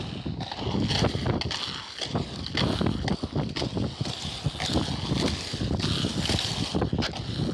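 Small wheels rolling over rough asphalt, a rough rattling rumble with many small knocks, mixed with wind buffeting the microphone.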